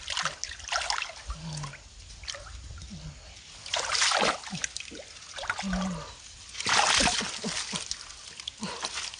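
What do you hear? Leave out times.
Hands splashing and sloshing in a shallow muddy pool while groping for catfish, in irregular bursts of splashing.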